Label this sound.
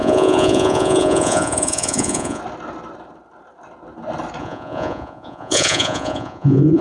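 milling machine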